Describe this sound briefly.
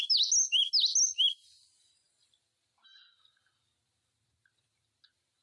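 Cinereous tit (gelatik batu) singing: three loud bursts of rapidly repeated two-note phrases.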